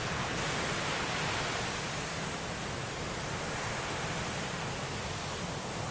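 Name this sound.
noise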